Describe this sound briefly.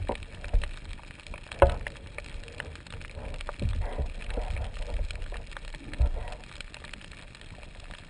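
Underwater handling noise.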